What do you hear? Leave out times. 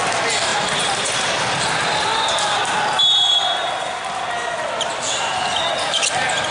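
Echoing din of a large hall full of volleyball courts: many overlapping voices talking and calling out, with sharp ball hits now and then and short high squeaks of court shoes.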